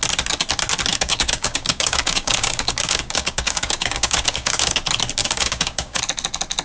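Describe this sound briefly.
Continuous fast typing on a Razer Cynosa membrane keyboard: a dense stream of keystrokes.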